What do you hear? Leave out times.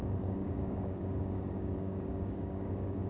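Benelli 502C's parallel-twin engine running through its stock exhaust, recorded from the rider's seat while cruising at steady revs.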